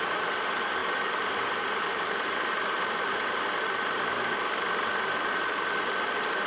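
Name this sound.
film projector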